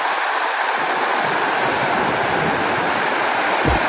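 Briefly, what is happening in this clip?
Shallow river rushing over rocks, a steady hiss of running water.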